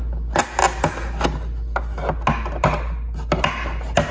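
Sharp plastic clicks and snaps, a dozen or so at irregular intervals, as a screwdriver pries at the small retaining tabs of a 2019 GM heavy-duty pickup's tow mirror housing to release the mirror cap.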